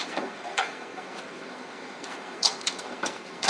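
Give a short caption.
Handling noise as camera wiring is fished through a hole in a pickup's tailgate frame.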